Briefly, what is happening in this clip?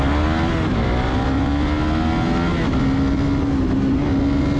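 Suzuki Raider R150 Fi's single-cylinder four-stroke engine running while riding.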